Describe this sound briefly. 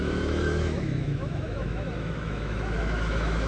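Roadside traffic with voices in the background.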